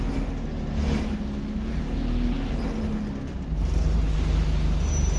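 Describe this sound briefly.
Cabin sound of an Alexander Dennis Enviro200 single-deck bus under way: the diesel engine and Allison automatic gearbox drone, with a whining tone that shifts in pitch.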